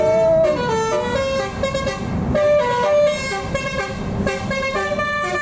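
Indonesian 'telolet basuri' multi-tone bus horn playing a quick tune of short, stepped notes.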